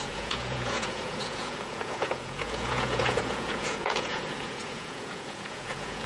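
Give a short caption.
Off-road 4x4s crawling over rock ledges at a distance: a faint engine hum that comes and goes, with four sharp clicks or knocks.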